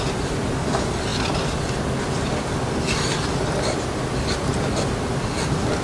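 Spatula stirring thick cheese sauce in an enamelled pot: faint, soft scraping swishes against the pot's bottom and sides, one every second or so.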